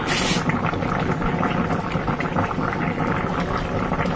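Pot of yam and plantain pepper soup at a rolling boil: steady bubbling and crackling, with a brief burst of hiss shortly after the start.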